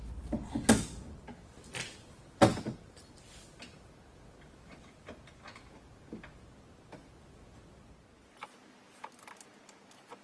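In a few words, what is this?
heat gun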